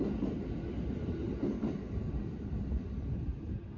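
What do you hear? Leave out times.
E657 series electric limited express train pulling away from the platform and gathering speed: a running rumble with a faint motor whine rising slowly in pitch.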